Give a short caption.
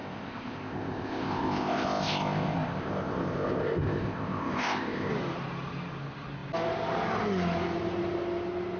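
High-performance cars passing one after another on a racetrack at speed, about half a dozen pass-bys, the engine note of each dropping in pitch as it goes by.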